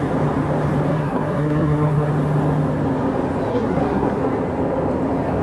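Cabin running noise of a Taipei Metro C381 train under way: a steady rumble of wheels on rail, with a low hum that stops about halfway through.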